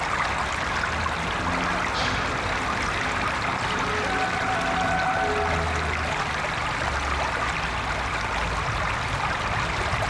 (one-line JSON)
{"title": "Chemin du pont qui bruit, Montluel, France - The Sereine river", "date": "2022-07-22 17:02:00", "description": "Water flow, distant train.\nTech Note : Sony PCM-M10 internal microphones.", "latitude": "45.85", "longitude": "5.06", "altitude": "199", "timezone": "Europe/Paris"}